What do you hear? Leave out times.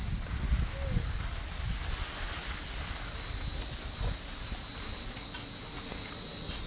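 Skis sliding and scraping on snow with wind rumbling on a helmet-mounted camera's microphone, and faint voices in the background.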